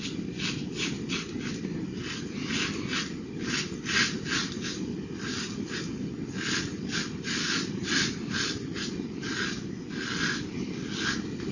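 Above The Tie S2 open-comb double-edge safety razor scraping through lather and stubble, a long run of short strokes at roughly one to two a second, over a steady low background hum.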